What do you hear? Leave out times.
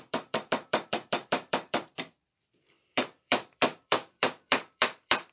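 Hammer driving felt nails through roofing felt into a wooden birdhouse roof: two runs of quick, even taps, the first faster.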